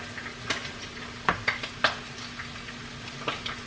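Metal tongs and a spatula knocking and scraping against a stainless steel pan as spaghetti is tossed: a handful of scattered clicks over a low steady hum.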